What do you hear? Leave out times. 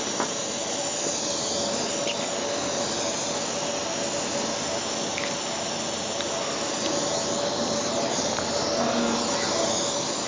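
Surgical suction cannula hissing steadily as it draws air and fluid, its hiss slowly shifting in pitch, over a faint steady hum.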